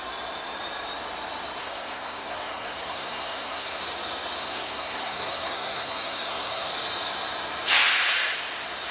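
Steam locomotive 70000 'Britannia' and a Class 66 diesel standing with a steady hum and hiss. About eight seconds in come three loud blasts of steam exhaust, roughly a second apart, as the locomotive starts to move off.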